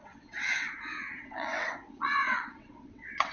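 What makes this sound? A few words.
crow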